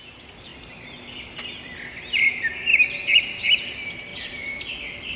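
Many birds chirping and calling together in trees, a dense chorus of short, high chirps that starts suddenly just after the beginning and grows louder from about two and a half seconds in.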